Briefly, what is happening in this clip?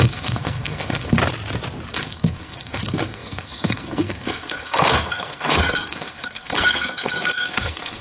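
Dry dead branches being snapped and pulled from a brush pile by hand for firewood. Sharp cracks come at irregular moments, with twigs rustling and scraping in between.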